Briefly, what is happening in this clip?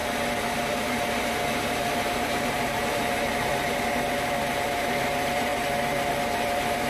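Band sawmill running steadily with its blade spinning free, not yet cutting, a constant machine hum with a few steady tones in it.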